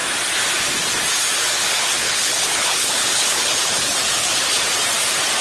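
Loud, steady hiss of static, an even white-noise rush that covers all other sound.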